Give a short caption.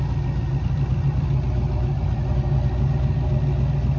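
LSX V8 engine idling steadily, with a deep, even rumble.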